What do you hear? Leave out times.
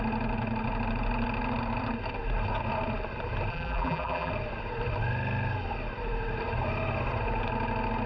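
Suzuki V-Strom 650XT's V-twin engine running steadily at low speed, heard from on the bike, with the revs rising and easing a few times.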